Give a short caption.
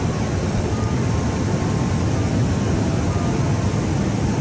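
Waterfall water rushing over rock ledges: a steady, even rush with no pauses.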